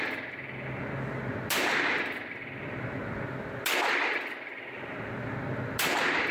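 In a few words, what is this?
revolver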